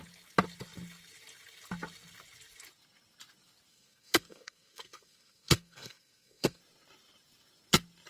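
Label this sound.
chopping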